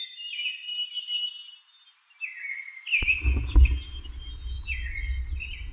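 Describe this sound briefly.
Songbirds singing in quick phrases of repeated high chirps.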